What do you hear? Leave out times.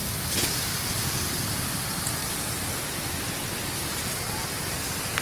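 Outdoor ambience: a steady high hiss, with a few short, soft rustles and crackles from footsteps through grass and dry fallen leaves.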